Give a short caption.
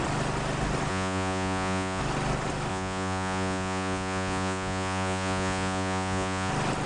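Engine running steadily at an unchanging speed, fed by a water-based fuel mixture that its makers claim is 99% water.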